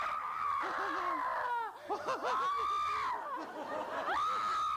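A woman's hysterical, shrieking laughter in three long, high wails, with other people's lower laughter underneath.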